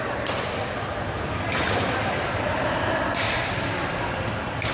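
Badminton rally: racket strings striking a shuttlecock four times, about one and a half seconds apart, each hit a sharp crack with a short hall echo over steady background noise.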